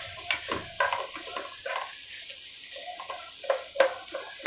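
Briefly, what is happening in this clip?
Sliced onions and green chillies sizzling in oil in a non-stick pan, a steady frying hiss as they are sautéed until translucent.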